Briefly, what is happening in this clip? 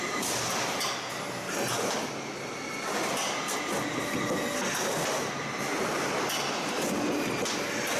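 Steel roof-tile roll forming machine running: a steady mechanical clatter from the roller stands and drive, broken by frequent, irregular sharp metallic clanks.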